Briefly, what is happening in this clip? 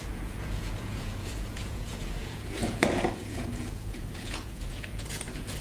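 Wire-edged shot taffeta ribbon crinkling and rustling as it is pinched and looped into a bow.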